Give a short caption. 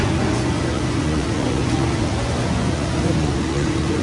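Steady hum of saltwater aquarium pumps and filtration equipment, a constant low drone with a higher tone over a faint hiss.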